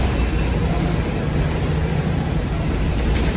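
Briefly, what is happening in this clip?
Interior sound of a VDL SB200 single-deck bus on the move: its rear-mounted diesel engine runs steadily with a note that rises and falls, over road noise and body rattles.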